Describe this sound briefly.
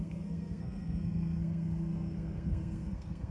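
Cabin noise of a Boeing 737-900ER taxiing, heard from inside the cabin: a steady low rumble with a constant hum.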